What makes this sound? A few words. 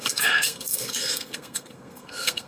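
eating sounds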